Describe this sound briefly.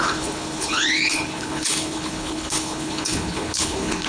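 Close-up wet eating sounds of someone eating chicken and rice by hand.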